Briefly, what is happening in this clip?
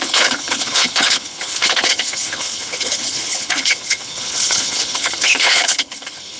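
A damp cloth rubbed back and forth over roughed-up plywood boards, a scratchy swishing in uneven strokes, wetting the wood to clear the dust and open the grain.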